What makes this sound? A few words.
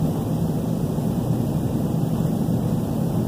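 mouse click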